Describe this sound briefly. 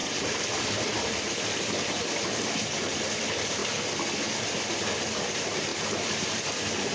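Water running steadily from a bathtub tap into the tub while a dog is being wetted down.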